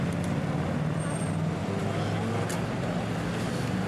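Busy street traffic noise, with the low, steady running of a nearby double-decker bus engine and passers-by talking.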